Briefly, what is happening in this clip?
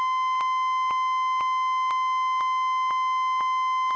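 Television test-card tone: one steady, unbroken high-pitched pure tone.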